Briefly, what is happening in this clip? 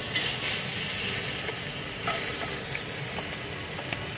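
Pork back ribs sizzling steadily on a foil tray over a hot Weber gas grill.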